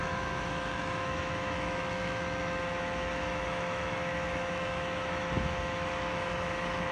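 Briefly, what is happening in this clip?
Homemade truck tyre press's hydraulic pump motor running steadily with a whine.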